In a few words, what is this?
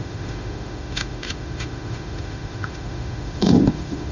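utility knife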